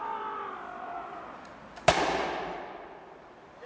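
A single black-powder musket shot about two seconds in: one sharp crack whose echo trails off among the trees for over a second.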